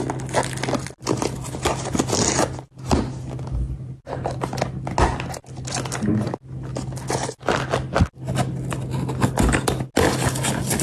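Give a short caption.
Cardboard toy box and paper wrapping being opened by hand: irregular bursts of tearing, rustling and crinkling, some sharper crunches among them, over a faint steady low hum.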